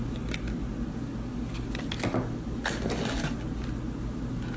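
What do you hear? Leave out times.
Light handling of boxed makeup: small cardboard boxes lifted out of a shipping box and set down, and a brush in a plastic sleeve picked up, giving a few short rustles and knocks.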